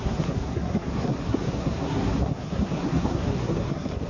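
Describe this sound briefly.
Steady wind rush over the microphone mixed with the low road and tyre noise of a car driving at speed.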